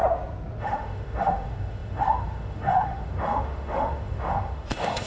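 A dog barking repeatedly, about two barks a second. Near the end, a single sharp shot from a Gamo HPA MI IGT .22 gas-piston break-barrel air rifle, followed a moment later by a second sharp crack.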